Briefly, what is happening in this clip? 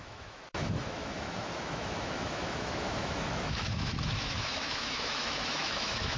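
Steady rushing of a stream flowing under a bridge, mixed with wind gusting on the microphone.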